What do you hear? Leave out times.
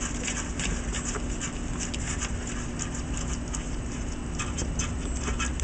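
Pet hedgehog self-anointing: faint, quick, irregular clicks and crackles of its licking and of the pellet bedding shifting under it.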